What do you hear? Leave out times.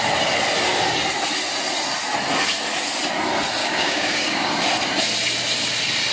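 Deerma DX115C handheld corded vacuum cleaner running steadily with its narrow crevice nozzle, sucking air along a floor corner.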